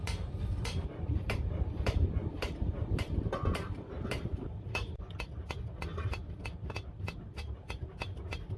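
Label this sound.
hammer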